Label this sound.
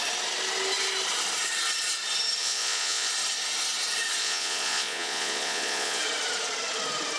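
chop saw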